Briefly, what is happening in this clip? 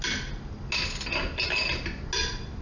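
Lug wrench and socket clinking against the lug nuts of a Chevrolet Silverado's rear wheel as the nuts are broken loose.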